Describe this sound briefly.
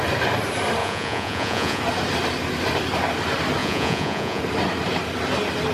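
Diesel locomotive running at speed, heard from inside the cab: a steady engine drone under the rumble and clatter of wheels on the rails.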